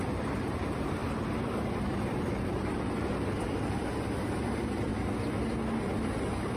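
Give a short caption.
Steady, unchanging drone of an idling diesel tractor engine close to the microphone, blended with the hum of sugar-mill machinery.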